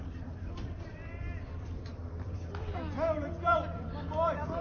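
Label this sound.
voices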